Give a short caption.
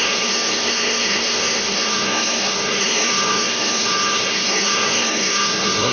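Homemade hovercraft's electric lift-fan motor running steadily, a constant whine over a rush of air as the craft floats on its air cushion.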